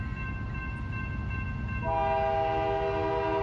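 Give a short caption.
Railroad crossing warning bell ringing steadily as the gate arms lower.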